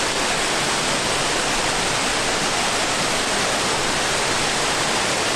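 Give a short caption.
Rushing water, a steady and unbroken rush.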